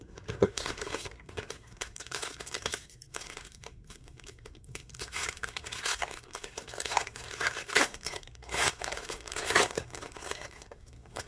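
Foil wrapper of an Upper Deck CHL hockey card pack crinkling and tearing as it is handled and ripped open. The noise is a run of irregular crackles, on and off, loudest in the middle, dying away about a second before the end.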